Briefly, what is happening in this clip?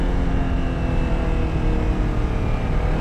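Kawasaki Ninja 400's parallel-twin engine running while riding at cruising speed, its pitch rising and falling gently a few times, with wind noise rumbling on the microphone.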